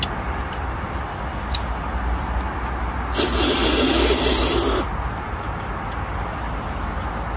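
A person slurping a mouthful of cold buckwheat noodles (bibim naengmyeon) in one long, noisy slurp of about a second and a half, starting near three and a half seconds in. A few faint clicks and a steady low rumble run underneath.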